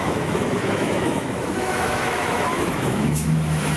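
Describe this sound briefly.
Irish Rail ICR (Class 22000) diesel multiple-unit railcars passing at close range at low speed. Steel wheels rumble and click on the rail.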